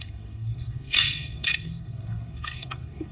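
A caliper being handled on a wooden workbench: one sharp click, then a lighter click about half a second later and a few faint ticks, over a faint low hum.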